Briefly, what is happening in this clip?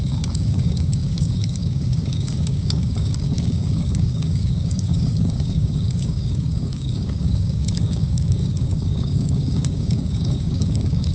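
Steady low rumble and hiss with many faint crackles and clicks scattered throughout.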